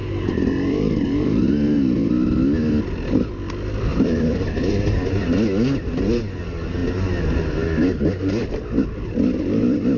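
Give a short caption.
Dirt bike engine recorded close up from on board, its pitch rising and falling continually as the rider opens and closes the throttle along the trail.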